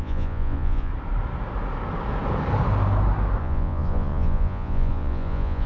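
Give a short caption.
Urban street traffic.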